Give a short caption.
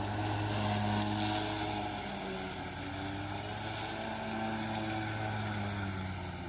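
Zero-turn riding mower's engine running under load while mowing through leaves.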